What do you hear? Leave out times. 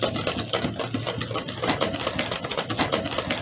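Wire whisk beating crepe batter in a glass bowl: rapid, light clicking of the metal tines against the glass.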